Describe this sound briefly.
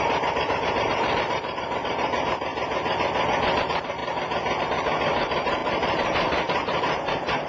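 Old gasoline tractor engine running loudly and steadily, with a fast, rattly firing beat.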